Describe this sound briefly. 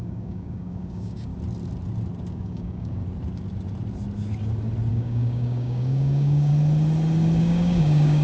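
Turbocharged Ford Barra 4.0-litre straight-six through a 4-inch exhaust with the VAREX muffler valve open, its note rising steadily under acceleration, holding.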